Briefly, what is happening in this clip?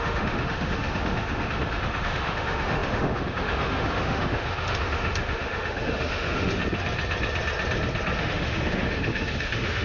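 A small fishing boat's engine running steadily, a dense, even drone with a strong low end.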